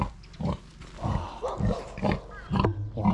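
A black pig grunting, a string of short separate grunts.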